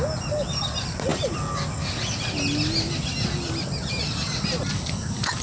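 Small birds chirping and calling in the open, thickest in the middle of the stretch, over a faint outdoor background. A single short, sharp sound near the end is the loudest event.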